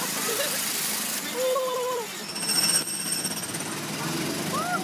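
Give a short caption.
Small gasoline engine of a Disneyland Autopia ride car running with a steady, rough rumble while the car is driven along the track.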